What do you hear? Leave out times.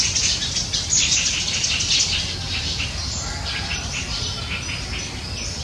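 Small birds chirping and twittering busily and without pause, over a steady low rumble.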